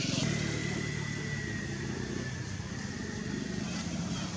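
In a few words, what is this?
vehicle engine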